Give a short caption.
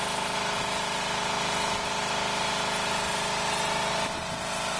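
Fire truck engine running steadily at constant speed, with a steady drone.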